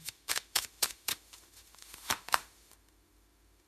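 A deck of tarot cards shuffled by hand: a run of sharp card clicks over about two seconds, the loudest near the end.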